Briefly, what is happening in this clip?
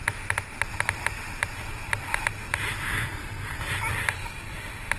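Fat bike rolling over snow, heard from a helmet-mounted camera.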